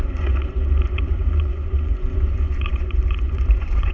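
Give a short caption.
Wind buffeting a bike-mounted action camera's microphone during a mountain bike ride on a gravel track, with a steady low rumble and the crunch of tyres rolling over the gravel. A few sharp knocks from bumps in the track.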